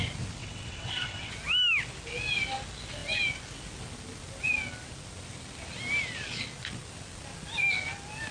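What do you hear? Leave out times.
Newborn kittens mewing.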